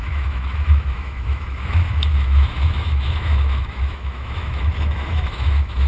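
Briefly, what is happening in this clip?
Wind gusting on the microphone at the water's surface, a rumble that comes and goes, with small waves lapping and splashing around it.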